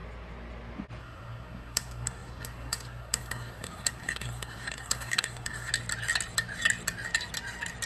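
Metal teaspoon stirring a drink in a ceramic mug, clinking against the inside of the mug several times a second from about one and a half seconds in.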